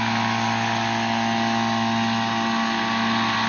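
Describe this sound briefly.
Ultralight aircraft's engine and pusher propeller running at a steady pitch as it rolls past close by.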